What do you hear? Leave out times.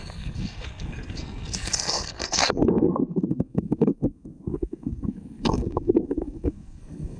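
Ocean water sloshing and splashing against a surfboard as it is paddled through choppy swell, over a low rumble of wind on the microphone.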